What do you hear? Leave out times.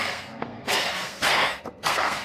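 A car tyre crushing objects in quick succession: several sudden bursts and pops as small containers split under the wheel and spray out.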